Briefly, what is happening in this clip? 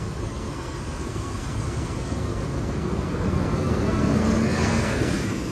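Coach bus engines idling close by amid street traffic.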